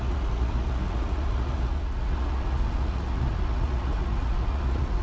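Outdoor air-conditioning condensing unit running: a steady compressor hum under the rush of the condenser fan, heard close to the unit's grille.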